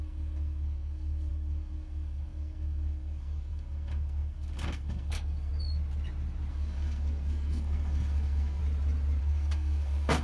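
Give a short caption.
Chevrolet 350 small-block V8 idling steadily after a cold start, a deep even rumble.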